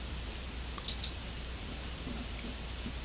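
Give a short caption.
Computer mouse clicks, a few sharp ones in pairs.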